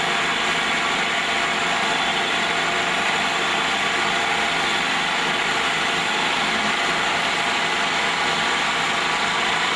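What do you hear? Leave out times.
Automatic wood-turning copy lathe running steadily: a motor whine of several steady pitches over a constant rushing machining noise.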